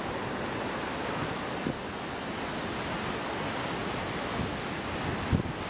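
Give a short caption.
Sea surf breaking and washing over a rocky shore.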